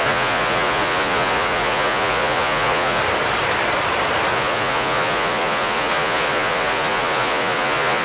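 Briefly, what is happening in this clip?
Heavy rain pouring steadily, a dense, even hiss with no separate drops or other sounds standing out.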